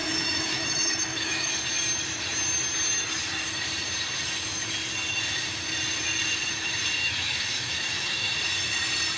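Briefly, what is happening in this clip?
Loaded coal hopper cars rolling across a curved steel trestle, their wheels squealing on the curve with several steady high tones over the constant rumble of wheels on rail.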